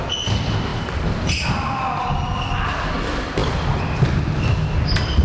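A football being kicked and thudding off the walls and wooden floor of a squash court, a few sharp impacts spread through the moments, with short high squeaks from players' shoes on the floor.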